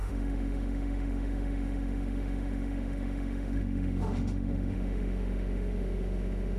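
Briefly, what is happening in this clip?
John Deere 1025R compact tractor's three-cylinder diesel engine running steadily while the loader is worked to unhook the bucket.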